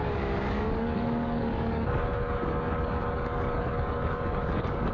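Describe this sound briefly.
Inflatable jetboat's engine running steadily under way.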